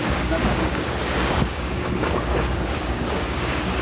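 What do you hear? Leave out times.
Wind buffeting the microphone and water washing against a small boat's hull, over a steady low rumble, with short gusts now and then.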